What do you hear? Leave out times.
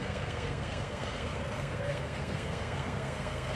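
Engine of a vintage John Deere two-cylinder tractor running steadily under load as it pulls a weight-transfer sled.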